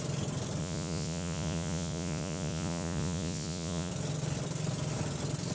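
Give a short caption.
Outrigger boat's engine running steadily under way, a constant hum, with water rushing and splashing along the outrigger and a few brief sharp knocks.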